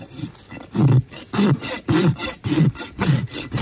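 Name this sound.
hoof rasp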